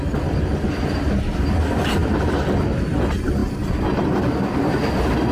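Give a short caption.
Perley Thomas streetcar running on the St. Charles line rails: a quieter stretch with a steady low hum.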